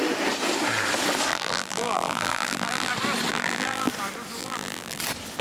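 Snowboards sliding and carving over packed snow, a steady scraping hiss, with a voice calling out for a couple of seconds near the middle.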